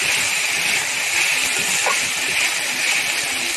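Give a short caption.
Chopped onion, tomato and green chillies sizzling in hot oil in a kadai with a steady frying hiss, a spatula stirring through it now and then.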